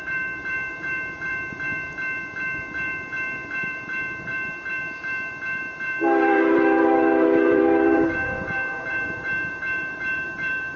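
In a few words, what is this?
crossing bell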